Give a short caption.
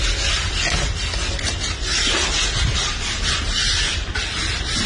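Fabsome rice-paper masking tape being peeled off a painted wall.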